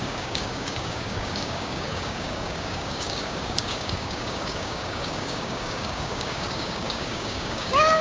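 Steady soft patter on dry fallen leaves, with scattered small ticks. About 8 seconds in, a tabby cat gives one short meow.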